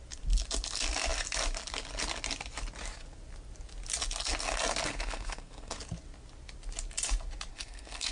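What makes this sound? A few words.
trading cards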